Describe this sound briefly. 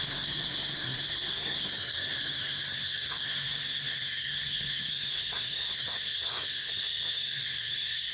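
Steady, high-pitched insect chorus droning without a break, with a few faint clicks now and then.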